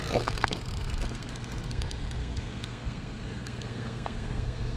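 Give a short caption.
Wind rumbling on the microphone, with scattered light clicks from a spinning reel and rod being handled while a fish is played.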